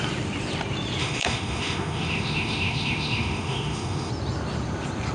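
A cast with a Quantum Icon baitcasting reel: a faint whir as the spool pays out line, then one sharp click just under one and a half seconds in as the reel is engaged. A short run of high bird chirps follows over a quiet outdoor background.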